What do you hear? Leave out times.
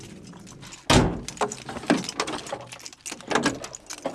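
Camper van doors being shut: a run of clicks and clunks.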